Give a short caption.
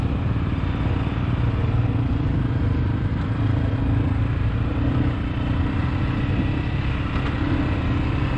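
ATV engine running steadily on the move.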